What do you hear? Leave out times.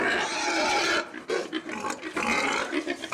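A group of pigs squealing loudly and continuously, many high, wavering calls overlapping with hardly a pause.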